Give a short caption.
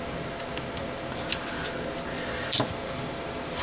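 Small scissors snipping and trimming a piece of ribbon: a few faint snips and ticks.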